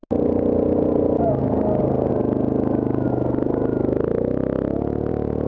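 Yamaha Grizzly ATV's single-cylinder engine running under way, its note dropping about one and a half seconds in, then climbing again about four seconds in and easing off near the end as the throttle changes. The sound cuts out for an instant near the start.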